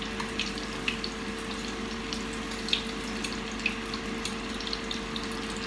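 Squash fritters frying in hot oil in a small saucepan: a steady sizzle with scattered crackling pops, over a faint steady hum.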